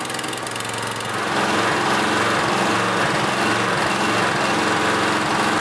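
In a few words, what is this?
lawnmower engine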